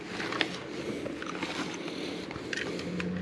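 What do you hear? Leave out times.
A steady engine hum with scattered sharp clicks and knocks.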